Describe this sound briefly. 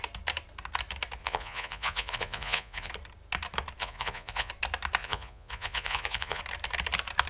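Steady typing on a Gigabyte Aorus K9 Optical keyboard with Flaretech Red linear optical switches and ABS keycaps.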